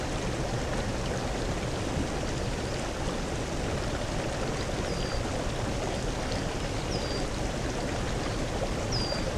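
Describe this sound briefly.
Steady rushing of flowing water, like a stream, at an even level, with faint short high chirps scattered through it.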